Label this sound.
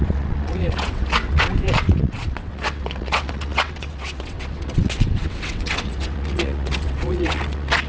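footsteps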